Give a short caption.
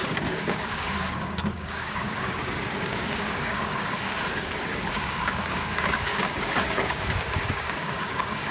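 Battery-powered ride-on toy jeep driving in circles on asphalt: a steady grinding rumble of hard plastic wheels on the pavement, with a faint electric motor whine and occasional clicks and knocks.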